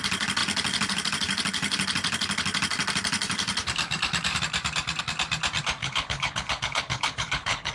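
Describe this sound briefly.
Homemade six-cylinder solenoid engine running: magnet-tipped pistons snapping in and out of copper coils, pulsed by an oscillator driver circuit, make a fast, continuous clattering rattle.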